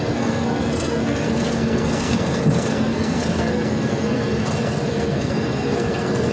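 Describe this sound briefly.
Cabin noise of a Volgabus 5270G2 natural-gas city bus on the move: a steady low engine hum mixed with road and tyre noise.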